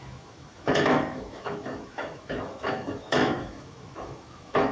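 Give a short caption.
A series of irregular knocks and bangs, about five sharp ones among softer clatter, like drawers, doors or objects being moved in a small room.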